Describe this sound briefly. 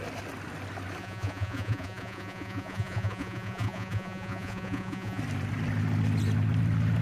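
Shallow creek trickling steadily over rocks.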